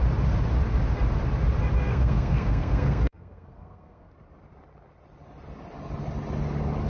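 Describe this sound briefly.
A moving car heard from inside the cabin: a steady low rumble of engine, tyres and wind.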